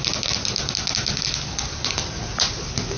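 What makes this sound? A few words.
fingernail tapping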